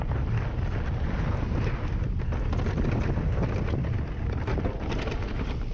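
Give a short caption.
Wind buffeting the camera microphone over the rattle and crunch of mountain-bike tyres on a rough forest trail, with many small clicks and knocks from the bike.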